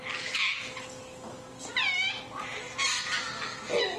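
A baby and a young girl laughing at play, in short bursts, with one high-pitched squeal about two seconds in.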